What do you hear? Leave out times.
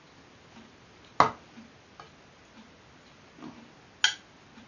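Metal spoon clinking and scraping against a bowl as food is stirred and scooped: about twenty sharp clinks at irregular intervals.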